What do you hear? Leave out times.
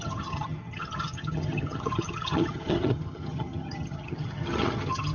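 Engine oil dripping and trickling from a loosened oil filter into a drain pan.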